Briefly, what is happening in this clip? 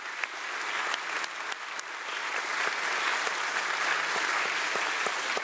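Congregation applauding.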